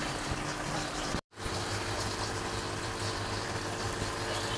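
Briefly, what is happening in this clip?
Steady rushing and bubbling of water circulating in saltwater aquariums, from their filters and pumps.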